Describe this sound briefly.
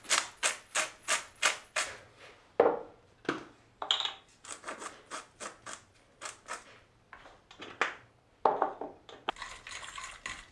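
Cooking at a gas hob: a metal pot and utensils clattering, and a spoon stirring and scraping in the pot.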